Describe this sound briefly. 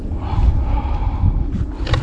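Metal fishing pliers clicking and a lure's treble hooks rattling as the hooks are worked free from a bass's mouth.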